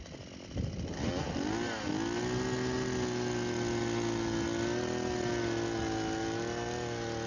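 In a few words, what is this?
earth auger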